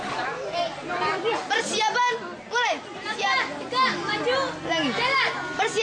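A crowd of schoolgirls chattering and calling out all at once, many high voices overlapping, with louder, higher calls from about one and a half seconds in.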